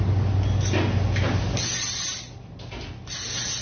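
The clicker on a red Avet conventional reel buzzes as the spool is spun, in two bursts of under a second each, with a third starting right at the end. It is a loud clicker, the kind meant to be heard when a fish is running line off.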